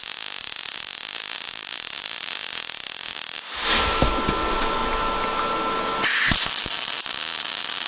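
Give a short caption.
MIG welding arc on a steel tube joint, a loud crackling hiss held in long runs as the bead is laid around the tube.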